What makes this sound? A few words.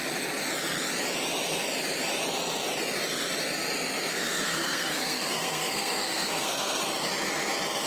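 blowtorch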